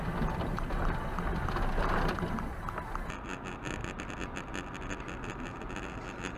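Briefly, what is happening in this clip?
Engine and road noise inside a moving vehicle's cabin, recorded by a dash camera.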